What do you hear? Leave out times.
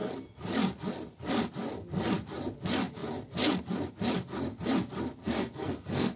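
A bamboo mat rolled back and forth by hand over wet natural fibres to felt them into dreadlocks.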